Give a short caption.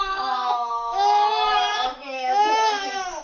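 Infant crying in high, drawn-out wails.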